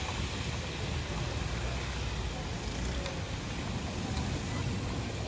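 Masala-coated fish deep-frying in a large karahi of hot oil: a steady sizzle of bubbling oil over a low, steady rumble.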